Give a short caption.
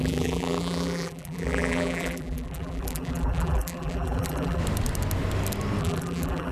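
Road traffic heard from a bicycle: a motor vehicle engine running with a steady low rumble close by.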